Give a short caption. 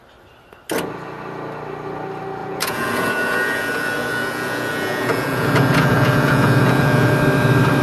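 Scotsman ice machine starting up.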